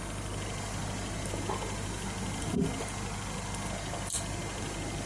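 A man drinking beer from a glass: one low gulp about two and a half seconds in, then a brief sharp click nearly two seconds later, over quiet room tone.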